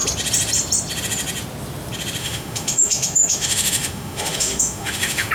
Beselich Niedertiefenbach - backyard, morning ambience
quiet morning, birds, sounds from inside
(Sony PCM D50)